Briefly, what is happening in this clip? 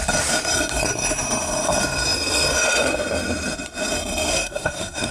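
A metal camping cookpot scraping as it is slid across a wooden desktop. It moves in a few pushes, with brief pauses between them.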